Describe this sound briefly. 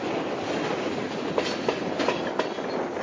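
Freight cars (covered hoppers and tank cars) rolling past on steel rails: a steady rumble with wheels clicking over rail joints, and high-pitched wheel squeal that comes and goes several times.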